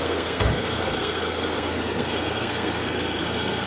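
Mitsubishi Pajero II engine idling steadily, with a single thump about half a second in.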